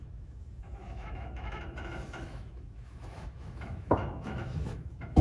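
Mostly quiet, with faint distant voices, broken by a short knock about three and a half seconds in and a heavier thump, the loudest sound, about a second later.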